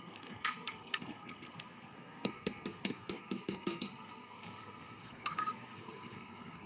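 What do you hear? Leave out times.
Metal spoon clinking and scraping against the side and bottom of a metal pot while stirring thick rice pudding, in scattered short runs of taps.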